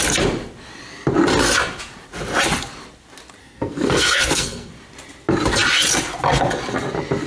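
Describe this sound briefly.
A hand plane taking shavings off a wooden handle blank: light clicks.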